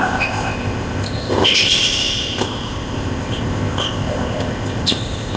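Tennis rally on a hard court: several sharp racquet-on-ball hits and ball bounces, with short high squeaks of tennis shoes on the court surface.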